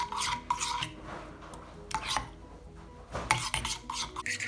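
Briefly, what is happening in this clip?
Metal spoon stirring and scraping a thick homemade glue paste around an enamelled saucepan, in quick repeated strokes with a few brief pauses.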